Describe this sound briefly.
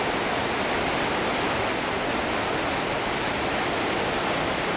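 Floodwater rushing and pouring, a steady, loud, unbroken rush of water.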